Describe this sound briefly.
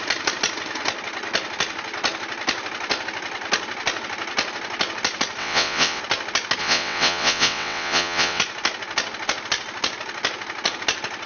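Small vertical-shaft lawn tractor engine bursting into life and running flat out, with its governor frozen and stuck at high revs: a runaway engine.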